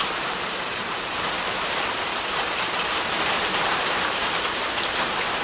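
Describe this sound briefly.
Steady rain falling on leafy trees and undergrowth: an even hiss of rain with many individual drops ticking through it.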